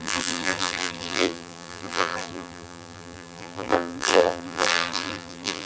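A man drinking from a thin plastic water bottle: scattered short crinkles and clicks of the plastic with swallows, more of them about three and a half to four and a half seconds in, over a faint steady hum.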